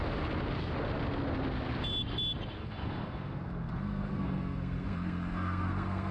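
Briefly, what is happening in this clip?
Yamaha MT-15's 155 cc single-cylinder engine under way on the road, its pitch climbing as it accelerates and dropping at gear changes.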